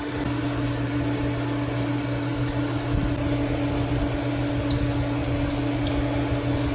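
Chicken nuggets sizzling in hot oil in a frying pan as they are set in one by one, over the steady hum of an induction cooktop.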